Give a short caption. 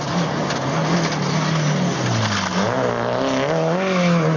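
Subaru Impreza rally car's flat-four engine at high revs as it comes towards the camera and passes at speed, with tyre and gravel noise.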